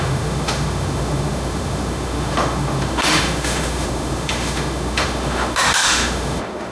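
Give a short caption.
Clicks and knocks of the Samsung Smart Monitor M8's stand parts being handled and fitted together on a desk.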